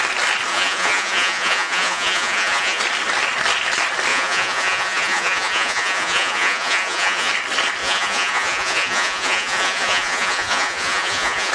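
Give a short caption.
Audience applauding, a dense, steady clapping that carries on without a break.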